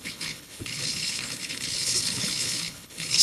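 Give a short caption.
Small radio-control servo in a Kyosho 1/8 Honda NSR500 Hang On Racer motorcycle whirring in many short bursts with brief pauses between them, as it is driven back and forth under test.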